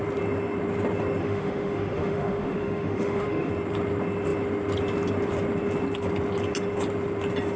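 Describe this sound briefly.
Eating fish curry and rice by hand: wet squishing and small clicks as fingers mix the rice and curry and tear at a fried fish, with chewing. A steady hum runs underneath.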